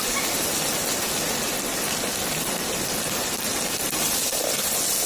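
Hot oil sizzling in a metal pot over a wood fire as chopped tomato is stirred in with a steel ladle. The sizzle grows louder over the last couple of seconds.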